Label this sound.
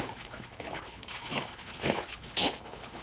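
footsteps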